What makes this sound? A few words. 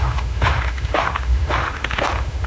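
footsteps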